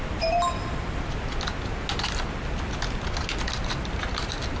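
Typing on a computer keyboard: quick irregular runs of key clicks as a short name is typed. A brief tone sounds about half a second in.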